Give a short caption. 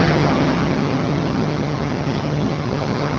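Sea waves washing and breaking against a rocky shore.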